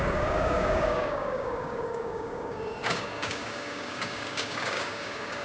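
A single rifle shot at the start, with a low rumble that fades over about two seconds, under a held tone that slowly wavers in pitch. A smaller sharp click comes about three seconds in.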